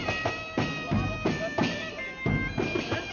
berlin sanderstr. - wedding
wedding march bagpipe version
Berlin, Germany, 15 January 2011